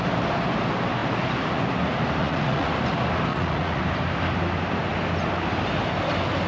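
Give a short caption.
City street traffic.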